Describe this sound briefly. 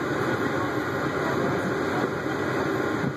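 Diesel engine idling steadily, a constant rumble with no changes.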